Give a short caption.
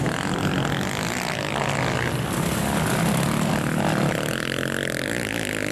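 Several racing quad bikes' engines revving hard on a motocross track, layered into one continuous loud drone. The pitch keeps rising and falling as riders open and close the throttle.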